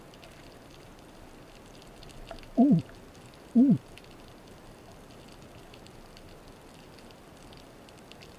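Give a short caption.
Underwater ambience with a faint steady crackle.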